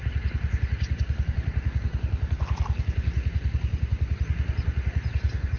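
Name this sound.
engine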